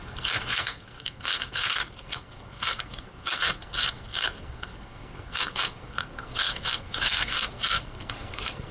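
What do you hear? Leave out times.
6x6 speedcube being turned by hand: quick scraping clicks of its layers turning, in uneven runs with brief pauses between.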